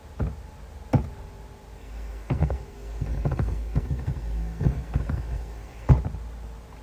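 Computer keyboard keystrokes: a few single key presses, then a quicker run of taps, and one louder key press near the end.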